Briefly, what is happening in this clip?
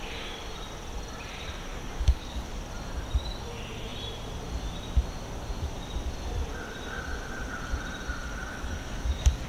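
Woodland ambience: wind buffeting the microphone, scattered bird calls and a steady high insect drone.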